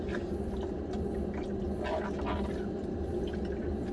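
Water running from a camper van's pull-down kitchen tap onto dishes being washed in the sink, with a steady low hum underneath and a few light clinks of the dishes.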